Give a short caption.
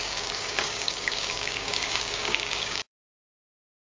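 Marinated boneless chicken pieces shallow-frying in mustard oil, sizzling with a steady crackle as they are turned with a wooden spatula.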